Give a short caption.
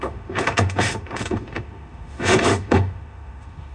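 Irregular metallic clicks and rattles of a small steel latch bracket and its bolt and nut being fastened by hand onto a plastic spreader hopper.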